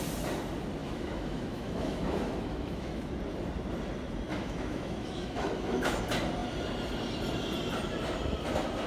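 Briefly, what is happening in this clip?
A New York City subway train pulling into an underground station: a steady rumble of wheels on rails with sharp clacks.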